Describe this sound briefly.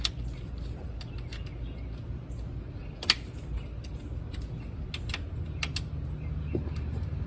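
Ratchet wrench clicking in short runs, with scattered metal clinks, as the transmission drain plug is threaded back in and tightened, over a low steady background hum.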